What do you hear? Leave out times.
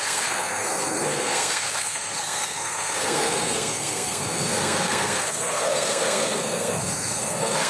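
Pressure-washer jet spraying water onto a truck trailer's rear doors and bumper.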